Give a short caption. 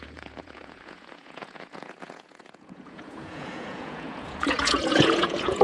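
Water splashing and gurgling as a plastic bucket is dipped into a shallow, rocky stream and fills.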